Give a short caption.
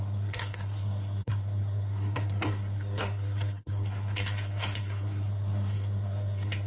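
Scattered clicks, scratches and scrapes of fingers working at the rusty metal frame of an LED floodlight housing and pulling a cable loose from it, over a steady low hum.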